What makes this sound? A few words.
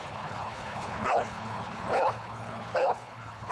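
dog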